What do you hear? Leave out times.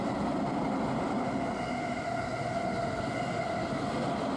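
Refurbished JR East E217 series electric train with Mitsubishi IGBT-VVVF running through the station at speed: a steady rush of wheels on rail.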